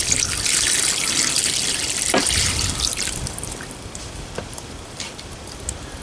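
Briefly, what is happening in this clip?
Water poured from a plastic jug into a stainless steel stockpot of simmering corned beef.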